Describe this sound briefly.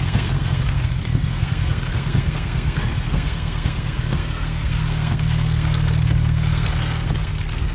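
Heavy rain pelting a car's windshield and roof, heard from inside as a dense, steady patter of countless drops, with a steady low rumble underneath.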